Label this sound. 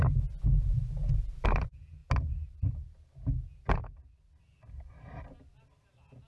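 footsteps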